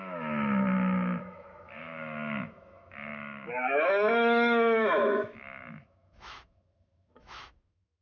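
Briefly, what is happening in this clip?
Red deer calling.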